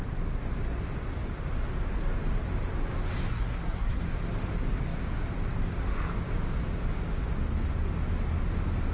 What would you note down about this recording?
in the Park, Traffic Sound, Motorcycle Sound, Pedestrians on the road, Birds singing, Binaural recordings, Zoom H4n+ Soundman OKM II